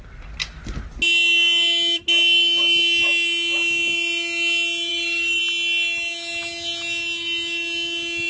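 Car horn sounding in one long, unbroken steady blast, starting about one and a half seconds in and held on, pressed by a dog leaning on the steering wheel from the driver's seat.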